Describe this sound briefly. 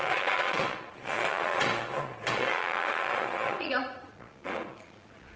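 Upturned bowls being slid back and forth across a wooden tabletop.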